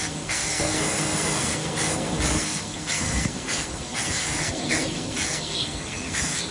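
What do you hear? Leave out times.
Aerosol spray-paint can hissing in a series of short bursts as green paint is sprayed onto a metal part.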